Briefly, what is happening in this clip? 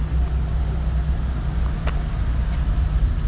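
Steady low rumble of a running vehicle engine.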